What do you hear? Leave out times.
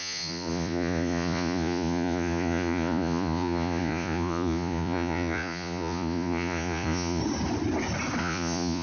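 Loaded CSX coal train's freight cars rolling past at close range: a steady, loud rumble and clatter of steel wheels on the rails.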